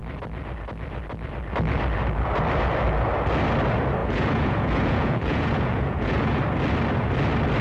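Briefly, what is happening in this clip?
Battle sound of artillery and tank gunfire with explosions, shot after shot in quick succession. There is a somewhat quieter stretch in the first part.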